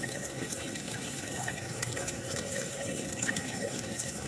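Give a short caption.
Aquarium water bubbling steadily as a stream of air bubbles rises through the tank, with many fine pops and trickles and a steady low hum underneath.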